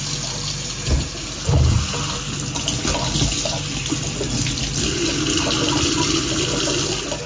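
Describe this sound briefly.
Kitchen tap running into a stainless steel sink while vegetables are rinsed by hand under the stream, with splashing water. A few dull knocks sound.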